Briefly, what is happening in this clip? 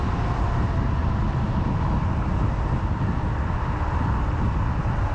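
Wind rushing over the microphone and road noise while riding a Kaabo Wolf King GT electric scooter at speed.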